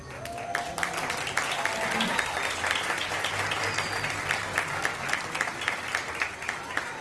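Audience applauding at a curtain call; from about the middle the clapping falls into a steady beat of about three claps a second.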